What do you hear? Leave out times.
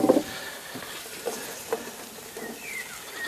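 Wooden spatula stirring and scraping diced bacon and onions in a stainless steel gastronorm pan over charcoal, with a faint sizzle of frying.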